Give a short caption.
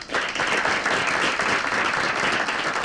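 Audience applauding, many hands clapping at once.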